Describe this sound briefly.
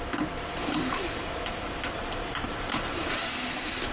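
Cordless drill-driver backing out the screws that hold old hive frame spacers. It runs in three short bursts.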